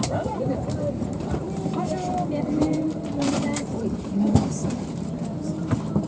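Indistinct chatter of several passengers' voices inside an airliner cabin, over a steady cabin hum, with a few light clicks.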